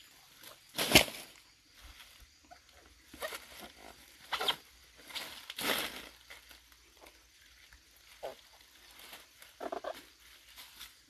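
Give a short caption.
Tearing and rustling as the outer sheaths are peeled off a felled banana trunk, mixed with the crackle of dry banana leaves being handled and stepped on. It comes in irregular bursts.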